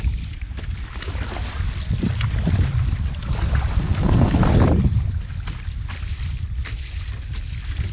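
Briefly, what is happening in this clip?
Wind buffeting the microphone and water slapping against a kayak's hull on a choppy sea.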